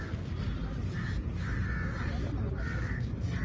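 Crows cawing, about six short caws in a row, over a steady low rumble.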